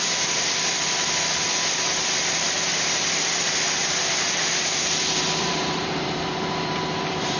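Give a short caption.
Touchless automatic car wash machine running: a steady hiss of high-pressure water spray over a machine hum.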